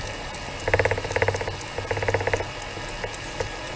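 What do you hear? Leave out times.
A small vehicle rolling slowly along a concrete street, with irregular rattles and knocks as it rides over the pavement.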